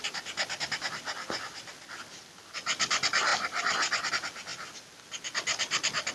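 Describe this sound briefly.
Coloured pencil shading on paper.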